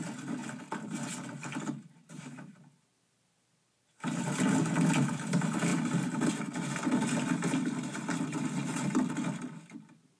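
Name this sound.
plastic balls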